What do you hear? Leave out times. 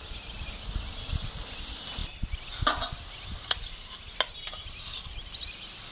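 Stainless-steel spatula stirring and scraping moong dal in a metal kadai: the dry lentils rustle and hiss against the pan, with scattered sharp clicks of the spatula on the metal.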